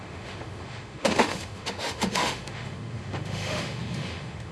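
Handling noises as a pair of suede sneakers is set into a cardboard shoebox lined with tissue paper. A cluster of knocks and clatters starts about a second in, a short papery rustle follows near the end, and there is a single sharp tap just before it ends.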